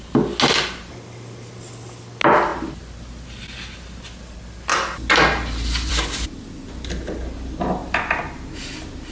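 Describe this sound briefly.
Small metal parts of a Milwaukee M12 impact driver clinking, clicking and knocking as they are handled with a screwdriver and set down on a wooden workbench. The knocks are scattered and irregular.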